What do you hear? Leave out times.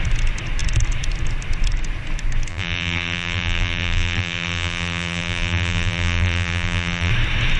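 Wind buffeting the microphone of a helmet-mounted camera on a moving mountain bike.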